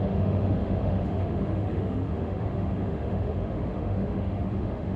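Guangzhou Metro Line 7 train running, heard from inside the passenger car: a steady rumble of wheels on rail with a low, even hum.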